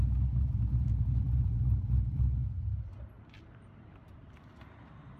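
Straight-piped LS1 5.7-litre V8 in a Nissan 240SX running steadily at idle, with a heavy low exhaust note, then switched off about three seconds in.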